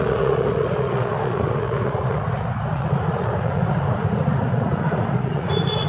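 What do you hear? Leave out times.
Steady low rumble of a car on the move, engine and road noise.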